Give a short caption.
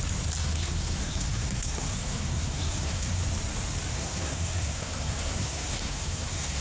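Steady rain falling on a pond and the leaves around it: a constant hiss with scattered sharp drop ticks, over a steady low rumble.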